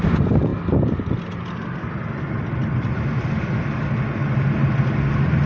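Car cabin interior while driving: a steady engine hum and tyre and road noise, with a few brief knocks about half a second in.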